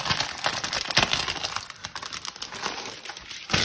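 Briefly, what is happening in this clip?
Clear plastic cellophane packaging sleeve crinkling as it is opened and handled.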